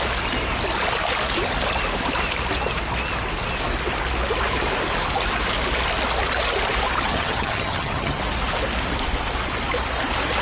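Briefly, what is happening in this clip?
Steady sound of moving water, a continuous splashing haze with three louder surges spread through it.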